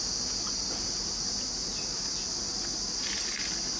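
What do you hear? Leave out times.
Steady high chirring of an insect chorus. Over it come scattered small clicks and taps from eating rice by hand off a plate.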